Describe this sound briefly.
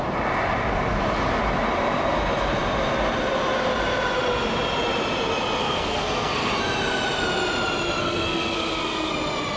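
Madrid Metro Serie 3000 train arriving at a platform and slowing: its electric traction motors whine in several tones that fall steadily in pitch, over the rumble of the wheels on the rails.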